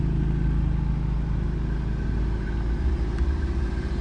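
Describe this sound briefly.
Volkswagen Golf R's turbocharged four-cylinder engine idling steadily, a constant low hum.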